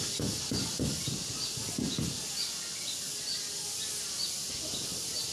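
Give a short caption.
Insects buzzing in a steady high hiss that swells and fades in waves.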